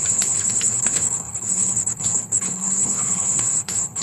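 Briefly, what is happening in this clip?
Crickets trilling steadily at a high pitch, with scattered light metallic clicks of rocker arms, pushrods and fasteners being handled and fitted on a Ford 302 V8's cylinder head.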